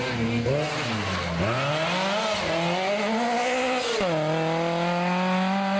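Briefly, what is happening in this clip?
Historic rally cars running flat out past the spectators, one after another, their engines revving hard through the gears. The pitch climbs and falls back sharply at each gear change, again and again.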